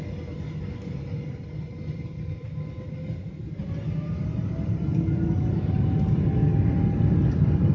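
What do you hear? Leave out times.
Boeing 777-300 turbofan engines spooling up to take-off thrust, heard from inside the cabin.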